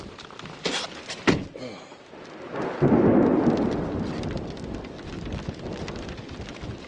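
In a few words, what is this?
thunder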